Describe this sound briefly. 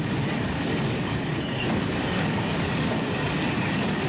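A long freight train of covered wagons rolling past at close range, its wheels rattling and clattering steadily over the rails.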